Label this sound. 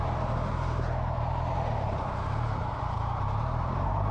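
motorcycle engine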